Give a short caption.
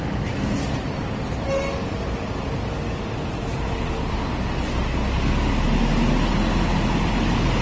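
Road traffic on a jammed city highway: a steady din of slow-moving and idling cars, buses and trucks, rising and falling in level as vehicles move past.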